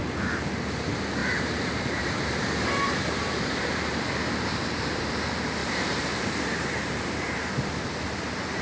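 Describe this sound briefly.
Ocean surf breaking along the shore: a steady rushing wash of waves.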